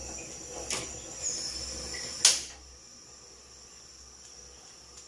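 Gas stove control knob turned to light the burner: a faint click about a second in and a sharp, louder click about two and a half seconds in, over a low rumble that dies away about three seconds in.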